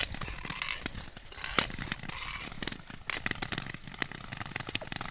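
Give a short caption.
Thin black ice crackling and clicking under a skater, with many sharp cracks over the steady hiss of blades gliding on the ice.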